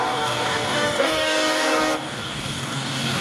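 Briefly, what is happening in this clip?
Diesel locomotive multi-chime air horns on a CSX SD23T4 sounding a series of long and short blasts.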